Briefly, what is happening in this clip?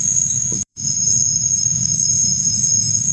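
Night insects trilling steadily at two high pitches over a constant low rumble of background noise, with a few faint knocks.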